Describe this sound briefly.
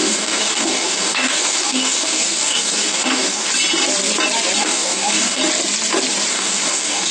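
Sliced onions sizzling steadily in hot oil with whole spices in a metal pressure cooker pot, stirred with a perforated steel ladle that scrapes and clinks against the pot again and again.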